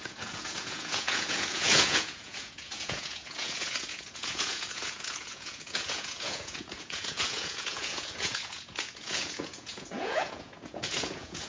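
Clear plastic wrapping crinkling and rustling as hands pull it off a new handbag, in uneven spurts with the loudest crackle about one and a half seconds in.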